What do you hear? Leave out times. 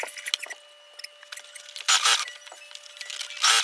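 Fabric rustling and being shifted at a sewing machine, in irregular bursts.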